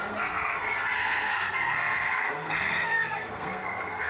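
A large flock of caged chickens clucking and calling over one another without pause.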